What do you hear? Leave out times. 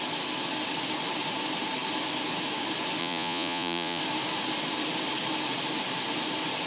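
Steady drone of an aircraft in flight heard inside the cabin: engine noise and airflow rushing, with a constant hum of several steady tones and no change in power.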